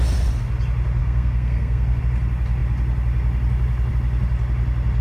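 Sailboat's inboard engine running steadily under way, a low even drone.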